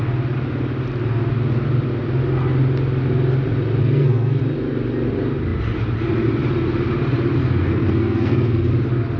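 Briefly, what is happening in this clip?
Steady low motor-like rumble, like road traffic, swelling and easing slightly, with faint crinkles of the paper being folded into an origami bird.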